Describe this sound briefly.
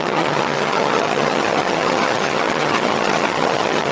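Rock and snow debris cascading down a mountainside: a steady rushing noise with no separate impacts standing out.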